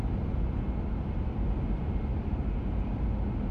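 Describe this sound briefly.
Inside the cabin of an E5 series Shinkansen running at high speed.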